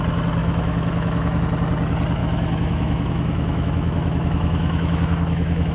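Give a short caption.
Fishing boat's engine running steadily under way, a low even drone with a regular pulse, and water rushing past the hull.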